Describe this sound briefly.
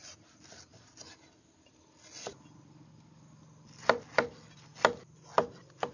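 Cleaver cutting food on a wooden chopping board.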